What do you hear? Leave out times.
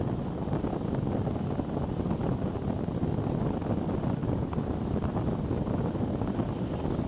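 Steady wind rushing over the microphone of a motorcycle-mounted action camera at about 40 mph, with the motorcycle's engine and road noise blended underneath.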